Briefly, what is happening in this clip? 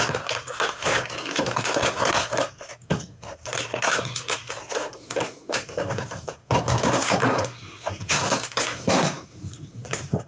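Clear plastic packaging crinkling and rustling in the hands, with rapid clicks and rattles of hard plastic toy parts as a Power Rangers Megazord figure is unwrapped. It goes in uneven spells.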